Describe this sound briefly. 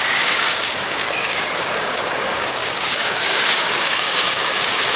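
Breath blown in repeated puffs into a dry-grass tinder bundle holding a glowing ember of char wood, coaxing it toward flame.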